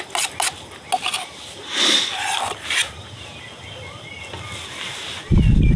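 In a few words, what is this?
cookware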